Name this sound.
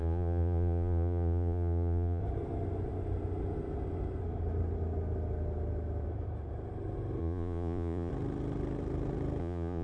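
motorcycle engine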